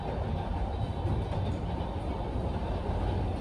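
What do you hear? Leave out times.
Steady low rumble of a Sangi Railway Hokusei Line narrow-gauge electric car running, heard from inside the passenger car.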